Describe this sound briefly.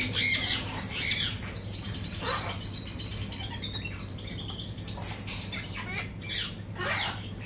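Galah (rose-breasted cockatoo) calling.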